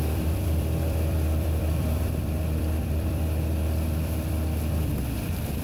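Evinrude outboard motor running steadily under way, over the rush of wind and churning water. About five seconds in its steady tone drops away, leaving mostly wind and water noise.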